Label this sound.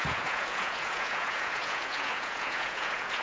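applause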